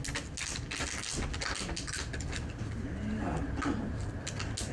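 Irregular sharp taps and clicks of hands striking and brushing together while signing in sign language, thickest in the first two seconds, with one louder smack near the end.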